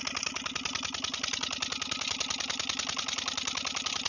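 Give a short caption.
Old Petter stationary diesel engine running steadily under load, driving a tubewell pump through a flat belt.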